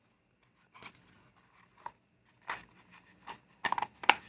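Lamp parts and wires being handled: light rustling and scraping, then a quick run of sharp clicks and taps about four seconds in as a disc is pressed into the plastic lamp body.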